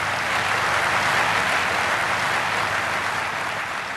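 Large hall audience applauding, a dense steady clapping that swells in and holds, beginning to die away near the end.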